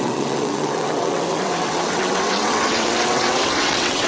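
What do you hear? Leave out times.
Racing motorcycle engine heard from the bike itself under heavy wind rush.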